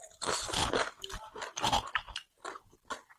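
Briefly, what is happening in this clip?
Close chewing and crunching of food picked up by clip-on microphones.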